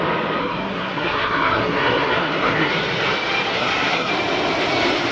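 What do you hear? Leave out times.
Airbus A380-841 airliner on final approach, its four Rolls-Royce Trent 900 turbofans running with a loud steady jet roar as it passes low overhead.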